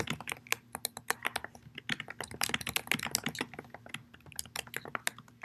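Typing on a computer keyboard: a run of irregular key clicks, several a second.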